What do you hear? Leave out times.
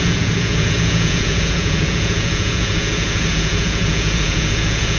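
Robin DR221 light aircraft's piston engine and propeller running steadily on the approach to land, heard from inside the cockpit as a low, even drone with rushing air noise.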